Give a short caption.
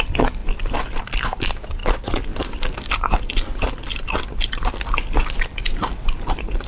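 Close-miked mouth sounds of eating raw marinated black tiger prawns: wet chewing, biting and sucking, with many quick irregular clicks throughout.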